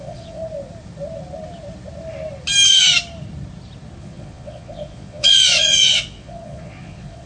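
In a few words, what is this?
blue jay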